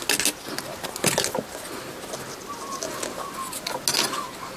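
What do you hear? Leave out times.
Laser cutter running as it cuts thin plywood.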